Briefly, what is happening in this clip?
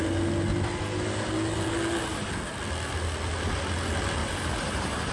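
Engine and road noise while riding along a busy town street, with a low rumble of wind on the microphone.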